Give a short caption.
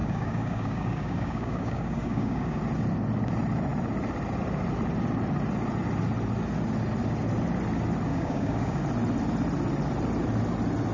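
Helicopter running steadily and loudly close by, its engine and rotor making a continuous heavy drone.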